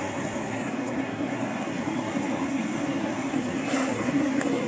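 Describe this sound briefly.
A steady mechanical hum holding one low fixed tone over a constant hiss.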